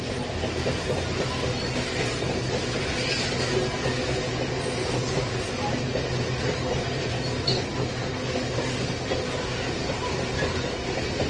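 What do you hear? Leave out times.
Empty GDU iron-ore wagons of a long freight train rolling past: the steel wheels run on the rails with a steady rolling noise and low hum that holds without a break.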